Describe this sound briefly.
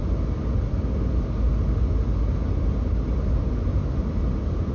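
A car driving: steady road and engine noise with a deep, low rumble, swelling slightly now and then.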